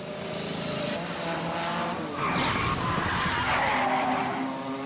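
Go-kart engines running and revving, with a tyre skid about halfway through as a kart slides through a corner.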